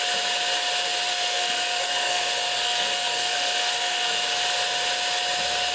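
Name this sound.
floor cleaner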